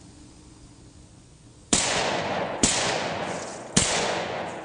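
Glock 31C pistol with a compensated (ported) barrel firing .357 SIG rounds, 90-grain Hornady XTP bullets over a maximum load of Blue Dot powder. Four shots about a second apart start about two seconds in, each followed by a long fading tail.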